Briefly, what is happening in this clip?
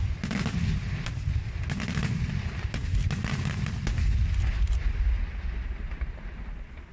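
Daytime aerial fireworks display.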